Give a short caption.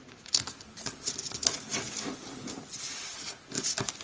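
A sheet of origami paper being folded and creased by hand into a fish base: irregular rustling and crinkling, with short sharp scrapes as the folds are pressed flat.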